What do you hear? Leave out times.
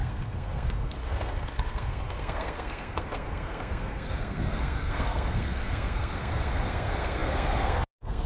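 Wind buffeting the camera's microphone and tyre noise from a road bike riding along a paved road, a continuous low rumbling rush.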